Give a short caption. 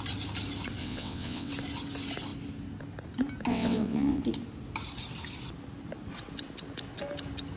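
Wire balloon whisk stirring a thin egg-and-milk flan custard in a stainless steel bowl, the wires scraping steadily against the metal.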